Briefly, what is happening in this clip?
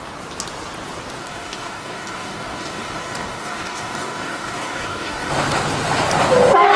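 A rain-like rushing of a huge flock of birds' wings, fading in from silence and growing steadily louder, with scattered faint ticks.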